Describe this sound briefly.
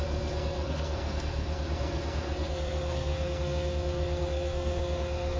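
An engine running steadily.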